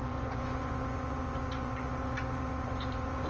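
Steady electrical mains hum with faint, irregular clicks and mouth sounds of someone eating rice with a metal spoon from a plastic tray.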